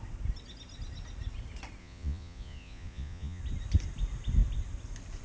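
Small metallic clicks and taps of a hand tool working the cotter pin out of the front spindle nut at the wheel hub, with a sharp click near the end. Birds chirp in the background.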